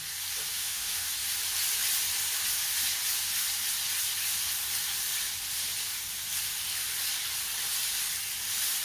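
Grated-apple sheera cooking in ghee in a nonstick wok, sizzling with a steady hiss while a silicone spatula stirs and scrapes it. A low hum runs underneath.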